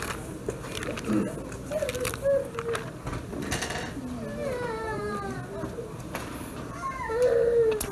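Bible pages being leafed through in a quiet room, with soft rustles and clicks, a sharp tap late on and a thump at the end. Faint whining cries, several falling in pitch, are heard behind it.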